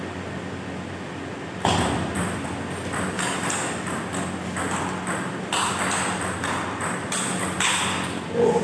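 Table tennis rally: the ball knocking sharply off the players' bats and bouncing on the table, a quick irregular series of clicks starting about two seconds in. A louder short sound near the end.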